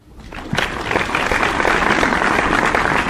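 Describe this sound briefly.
A crowd applauding, many hands clapping.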